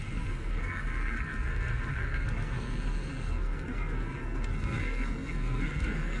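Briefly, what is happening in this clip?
Underwater ambience picked up by a dive camera: a steady low rumble and hiss.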